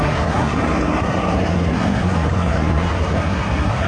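Inside an MTR M-train electric multiple-unit car running through the tunnel: a steady rumble of wheels on rail with a low hum under it.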